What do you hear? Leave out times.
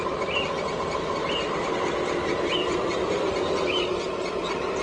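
Cattle mooing.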